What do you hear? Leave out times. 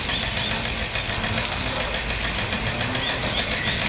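Outdoor garden ambience: birds chirping over a low steady hum.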